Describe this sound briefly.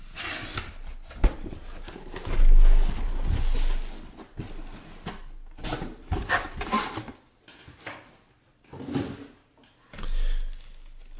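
Cardboard shipping case being torn open: packing tape and cardboard flaps ripping, with rustling and scraping as the boxes inside are handled.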